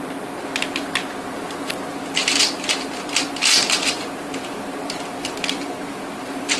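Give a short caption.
Plastic 3x3 speed cube being turned in quick runs of clicking face turns as an OLL (orientation of last layer) algorithm is executed. The turns come in four short bursts.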